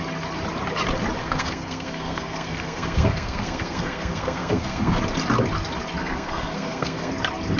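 Water trickling and splashing, with scattered small clicks and knocks, over a faint steady hum.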